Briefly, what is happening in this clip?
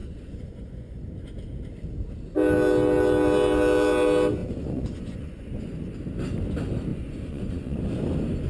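A CSX freight train's chime horn sounds a short blast.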